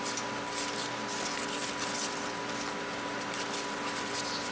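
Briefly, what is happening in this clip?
Paper trading cards being shuffled and flipped by hand: faint, irregular soft clicks and slides of card stock over a steady background hum.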